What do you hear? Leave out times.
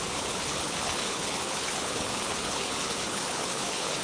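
Steady rain falling, a rain ambience recording.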